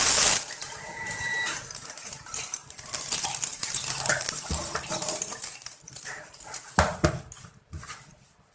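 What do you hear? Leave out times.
Tap water running hard into a stainless steel sink and a plastic bowl as boiled chicken pieces are rinsed by hand.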